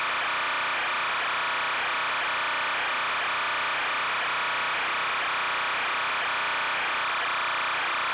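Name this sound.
static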